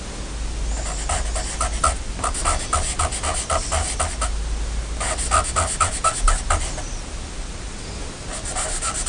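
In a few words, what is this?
pencil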